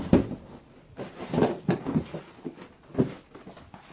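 Plastic packaging wrap rustling and crinkling in several short, irregular bursts as a tall leather boot is lifted out of its box.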